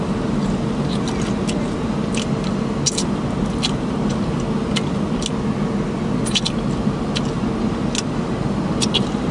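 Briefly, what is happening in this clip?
Crispy fried chicken being eaten: scattered sharp crunches and mouth clicks over a steady low hum of the car and street traffic.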